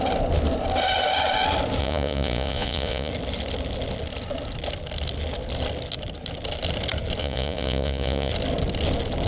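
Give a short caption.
Onboard ride noise from a camera carried on a cyclocross bike on a dirt course.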